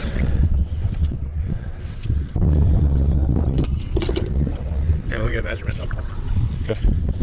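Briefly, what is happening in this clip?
Wind rumbling steadily on the microphone, with short bursts of voice and a few sharp clicks over it.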